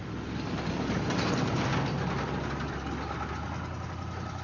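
Car engine idling with a steady low rumble. It grows louder for the first two seconds and then eases back.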